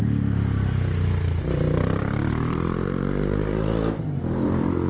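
A road vehicle's engine easing off, then accelerating with steadily rising pitch. About four seconds in it drops at a gear change and pulls again.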